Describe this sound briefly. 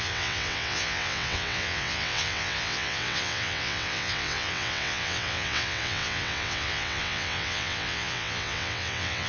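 Steady monsoon rain falling on trees and grass: an even hiss with individual drops clicking through it.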